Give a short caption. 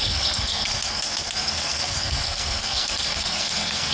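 Wet mud being pressed and patted by hand onto a stick frame.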